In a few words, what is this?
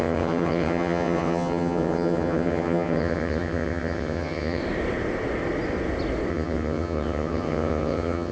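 bicycle ride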